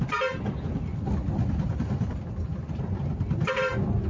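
Bus engine and road noise heard from inside the cab while driving, with two short horn toots about three and a half seconds apart.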